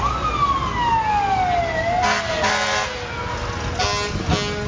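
Fire truck siren whooping once, then winding down in one long falling tone. Several short horn blasts from the passing trucks cut in over it in the second half.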